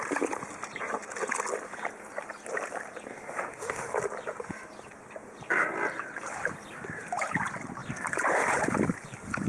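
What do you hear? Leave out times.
Water splashing and sloshing as a hippopotamus moves in its pool, in irregular bursts.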